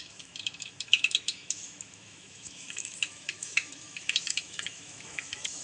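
Fenugreek seeds crackling in hot oil as they are tempered: irregular sharp pops and spits over a faint frying hiss.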